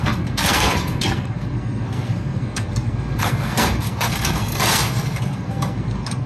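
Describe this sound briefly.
Wire shelves of a frozen food display case clattering and scraping as they are handled and lifted out, several sharp metallic knocks and a couple of longer scrapes, over a steady low hum.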